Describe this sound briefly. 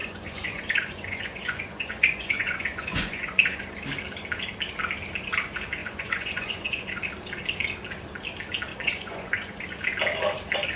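Aquarium air bubbles rising and popping at the water surface: a steady, busy patter of small drips and splashes.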